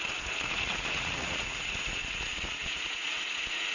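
Preethi mixer grinder running at speed, its blades chopping coconut pieces, garlic and green chillies dry in the jar, with a steady high whine. This is the first short grind before water is added for the chutney.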